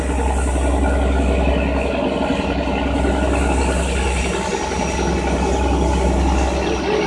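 A ferry's engine running steadily, with wind buffeting the microphone.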